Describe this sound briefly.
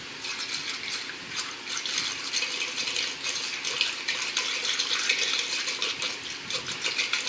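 Antifreeze coolant poured from a jug into a spill-proof funnel on a radiator filler neck.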